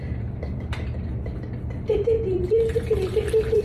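Coconut water glugging as it pours from a carton's spout into a blender jar, starting a little past halfway, in quick gurgles of about five a second. A single click comes about half a second in.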